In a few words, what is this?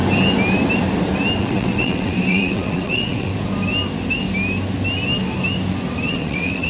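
frogs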